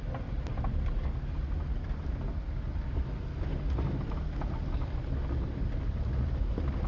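A 1992 Daihatsu Hijet Climber mini truck's 660cc three-cylinder engine running as it drives over a rough rock tunnel floor, heard from inside the cab as a steady low rumble.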